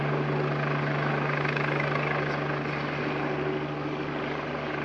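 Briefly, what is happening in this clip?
Police helicopter passing overhead.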